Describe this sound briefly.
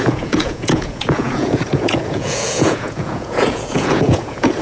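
Close-miked eating by hand: wet chewing and lip smacks with many irregular sharp clicks, along with fingers mixing rice on steel plates.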